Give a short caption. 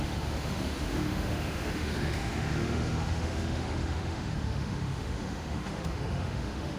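Steady city road traffic: cars passing with engine rumble and tyre hiss on rain-wet pavement.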